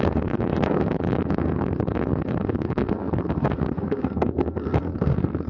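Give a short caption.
Mountain bike rolling fast along a dirt forest trail: steady wind rush on the microphone and tyre rumble, broken by frequent small knocks and rattles as the bike goes over bumps.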